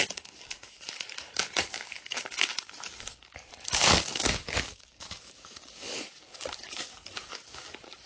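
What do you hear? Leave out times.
A plastic bubble-lined mailer being torn open by hand and crinkled, in irregular bursts of rustling and tearing.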